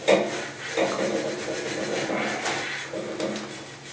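A cloth rag rubbed back and forth along the metal print arm of a manual rotary screen printing press, wiping it down with paint thinner. There is a short knock just under half a second in, and the rubbing fades toward the end.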